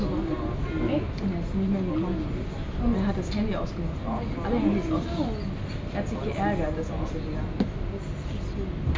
Berlin, Cafe Kotti
cafe kotti, at zentrum kreuzberg, 1 floor above street level, sunday ambience
Berlin, Deutschland, 9 October, 13:00